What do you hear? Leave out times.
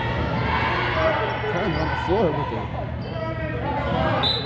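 Basketball game sounds on a hardwood gym floor: a ball bouncing repeatedly as it is dribbled, a few brief high squeaks, and players and spectators talking and calling out, all over a steady low hum in a large echoing gym.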